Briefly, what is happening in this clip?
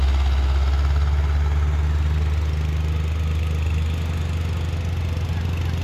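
Diesel truck engines pulling slowly up a steep climb.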